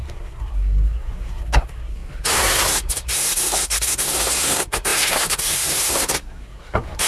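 Compressed-air blow gun hissing in long blasts with short breaks, blowing dust and debris off a workbench, then a few short spurts near the end.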